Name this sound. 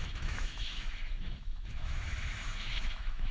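wind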